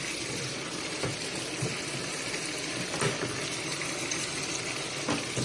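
Water pouring steadily from the inlet into the wash tub of a semi-automatic twin-tub washing machine as it fills. A sharp click about two and a half seconds in and a couple of lighter knocks near the end.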